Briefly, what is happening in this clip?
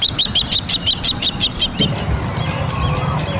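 Bronze-winged jacana calling.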